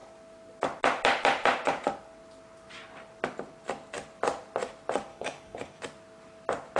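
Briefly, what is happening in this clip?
Chinese cleaver chopping garlic cloves on a plastic cutting board.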